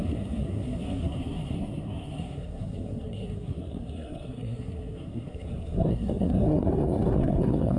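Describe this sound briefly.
Heavy wind buffeting and road rumble on a small action-camera microphone during a ride along a snow-dusted dirt road.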